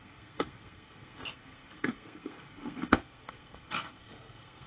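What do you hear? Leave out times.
Scattered light clicks, knocks and rattles from handling a wire grilling basket as fish are laid into it.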